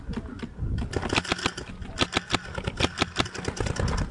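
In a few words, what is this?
paintball marker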